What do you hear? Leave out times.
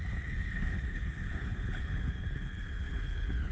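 Triumph motorcycle engine running at a steady low road speed.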